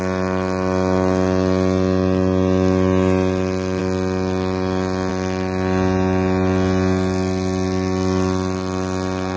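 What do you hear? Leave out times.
A ship's horn sounding one deep, unbroken note, held steady with slight swells in loudness.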